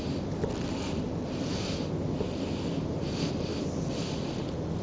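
Soft, repeated scraping of a broad knife blade over kleicha dough and the board beneath it, several light strokes coming and going over a steady low hiss.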